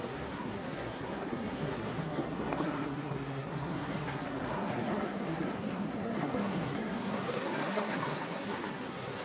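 Boston Whaler 350 Outrage's outboard engines running steadily at speed, under the rush of the hull through rough water and spray, with wind buffeting the microphone.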